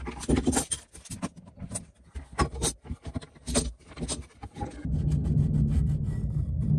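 Steel-bar clamps being handled on a glued-up pine holder: irregular clicks, rattles and scrapes of the clamp jaws, screws and bars against wood and metal. About four and a half seconds in, a steady low hum starts.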